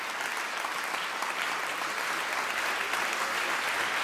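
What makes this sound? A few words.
audience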